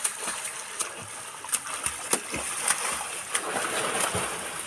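Splashing of a person swimming overarm through open water, the arms slapping the surface in repeated irregular strokes.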